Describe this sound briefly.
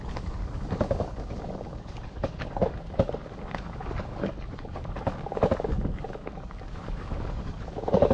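Vector Vortex electric bike being ridden over uneven ground: a constant rumble of tyres and wind on the microphone, broken by frequent knocks and rattles from bumps.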